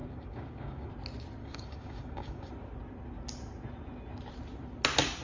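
A drawing tool stroking and scratching on sketchbook paper: scattered short strokes, with a louder pair about four and a half seconds in and another a second later.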